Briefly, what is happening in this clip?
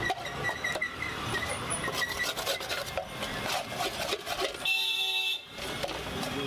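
A metal ladle scraping and clanking against a large pan as chopped onions, tomatoes and butter are stirred for paneer bhurji.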